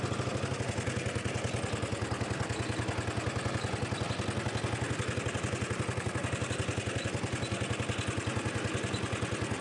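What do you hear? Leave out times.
Engine of a 1930s Dennis Z-type cylinder lawn mower running steadily as the mower drives itself across the grass.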